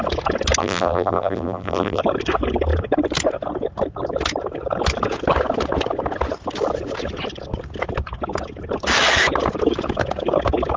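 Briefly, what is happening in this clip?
Handling noise from fitting a snooker table pocket: scattered sharp clicks and taps of the metal pocket hoop and rods against the wooden rail.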